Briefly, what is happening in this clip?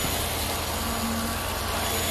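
Concrete boom pump truck running steadily during an ICF wall pour.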